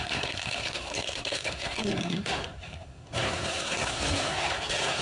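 Plastic diaper packaging crinkling and rustling as it is handled, a dense run of small ticks. A sharp click about two and a half seconds in, the loudest sound, is followed by a brief lull before the rustling resumes.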